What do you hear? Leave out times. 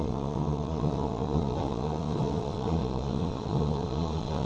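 Steady low rumble of a dark-ride car running along its track, with a faint constant hum over it.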